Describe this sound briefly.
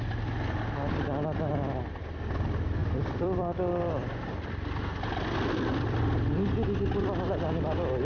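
Motorcycle engine running at steady low revs while being ridden over a rough gravel road, with a person's voice coming and going over it several times.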